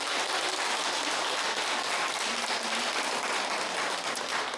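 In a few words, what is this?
applause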